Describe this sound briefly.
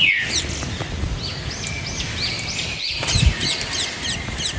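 Steady outdoor background noise with a bird calling again and again in quick runs of three or four short chirps. Occasional soft knocks and rustling come from cutting vegetables and handling sprigs of fresh curry leaves.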